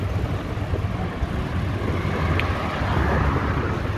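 Steady low rumble and hiss of road traffic mixed with wind on the microphone of a moving bicycle.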